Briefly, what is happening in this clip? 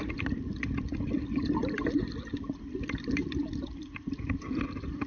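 Underwater sound picked up by a camera filming a coral reef.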